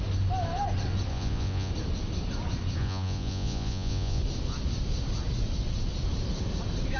中山區集英里, Taipei City - Cicadas
Traffic Sound, Cicadas, Hot weather, Aircraft flying through
Sony PCM D50+ Soundman OKM II
Taipei City, Taiwan, 26 June 2014